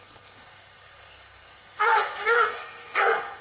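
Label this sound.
dog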